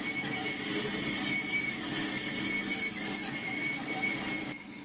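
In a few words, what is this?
bandsaw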